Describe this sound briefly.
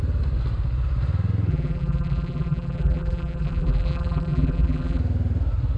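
Honda CB500X's parallel-twin engine pulling the bike over a loose dirt track.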